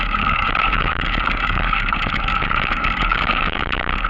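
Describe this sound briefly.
Trek X-Caliber mountain bike ridden fast over a rough forest trail: a steady hum of rolling tyres, with frequent sharp rattles and knocks as the bike hits bumps. It starts from near quiet and grows louder as speed builds.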